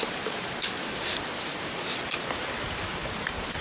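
Steady outdoor background hiss with a few light, scattered clicks and taps; the sharpest comes a little past two seconds in.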